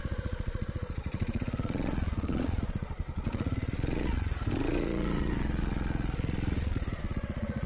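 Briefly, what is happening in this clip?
Trials motorcycle engine running at low revs through a slow section, blipped up briefly several times.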